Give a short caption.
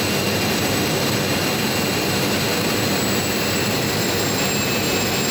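Floatplane's engine and propeller running steadily at close range on approach for a water landing, a dense drone with a high whine on top that falls slightly in pitch late on as power comes back.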